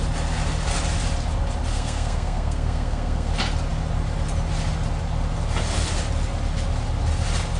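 Paper stuffing rustling and crinkling in short bursts as hands dig inside a leather hobo bag, over a steady low hum.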